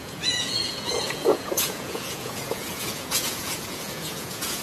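Short high chirping calls about half a second in, followed by scattered light rustles and soft clicks from animals shifting over dry leaves and stone.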